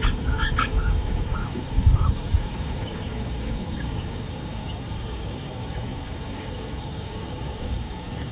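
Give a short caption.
A steady, high-pitched drone of insects.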